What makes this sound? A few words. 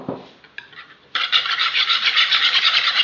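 whisk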